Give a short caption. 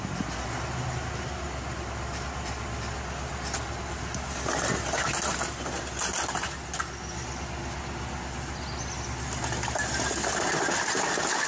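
A large truck's engine running steadily under load, with some clattering.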